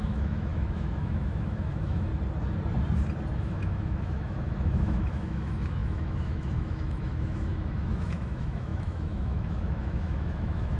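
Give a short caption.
Steady low rumble of tyre and engine noise inside the cabin of a car moving at highway speed.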